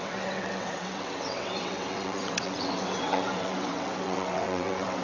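Steady low drone of a distant propeller-driven light aircraft, growing slightly louder, with small birds chirping over it and one sharp click near the middle.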